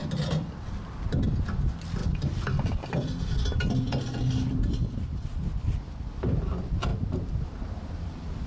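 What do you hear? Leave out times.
Rusted steel exhaust pipe being worked free of its rubber hangers: repeated irregular metal clinks, knocks and scraping, over a steady low hum.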